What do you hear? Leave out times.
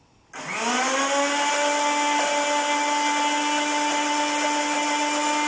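Countertop electric blender with a liquid-filled jar.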